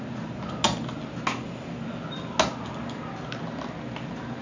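A few separate computer-keyboard key presses over a faint room hiss: three clear clicks in the first three seconds at uneven spacing, then a couple of fainter ones.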